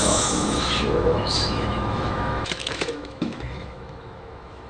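A dental instrument hisses at the patient's mouth over a steady low hum for about the first second, with a shorter hiss a moment later. About three seconds in come a few light clicks as plastic blood tubes are handled in a centrifuge rotor.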